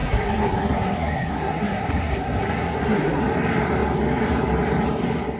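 Steady low rumble of a metal animal incinerator running while it burns. The sound starts suddenly and stops near the end.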